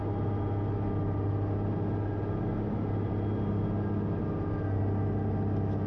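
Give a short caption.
GMC C8500 tandem-axle dump truck's engine running under load as the loaded truck drives across soft ground.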